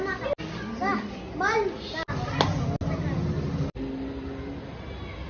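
Children's high-pitched voices calling and chattering, then a low steady rumble in the second half, broken by a few abrupt cuts.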